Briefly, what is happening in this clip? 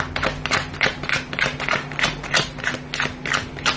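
A deck of tarot cards being shuffled by hand.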